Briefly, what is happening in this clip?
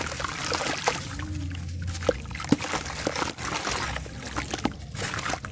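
Crumbly sand-cement chunk being dunked, squeezed and broken apart by hand in a basin of water: water sloshing and trickling, with crisp crunching and crackling as the wet chunk breaks into pieces.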